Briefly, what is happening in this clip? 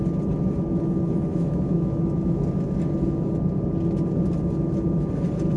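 Airbus A320 cabin noise while taxiing: the engines' steady low hum at taxi power, with a slow regular throb in it and a faint steady whine above.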